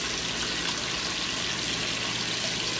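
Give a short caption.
Boneless chicken thighs searing in butter and olive oil in a skillet, a steady sizzle.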